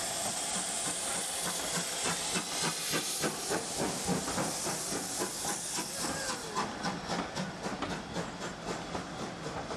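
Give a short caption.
Steam locomotive hissing loudly.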